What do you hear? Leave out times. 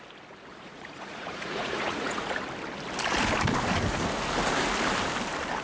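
A killer whale splashing in a pool: water churning louder and louder.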